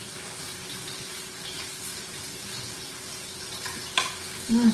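Steak frying in a pan, a steady sizzle, with a sharp click about four seconds in and a short hummed voice near the end.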